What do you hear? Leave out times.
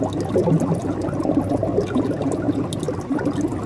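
Zebra calling.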